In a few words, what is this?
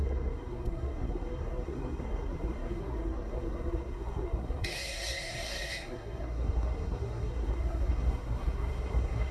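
train horn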